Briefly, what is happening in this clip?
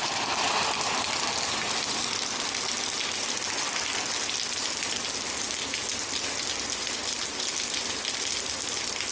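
Steady rain shower falling, with close drops ticking throughout.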